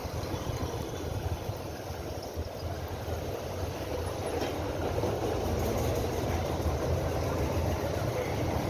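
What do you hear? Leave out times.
Motorcycle engine running under way, heard from the bike itself, with steady road and wind noise and the sound of surrounding traffic; the engine pitch rises and falls a little with speed.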